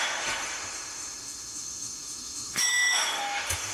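A .22 LR rifle shot with the ringing clang of a 12-inch steel plate being hit, about three seconds in, as the ring of an earlier hit fades away at the start. A few small knocks follow. Cicadas buzz steadily throughout.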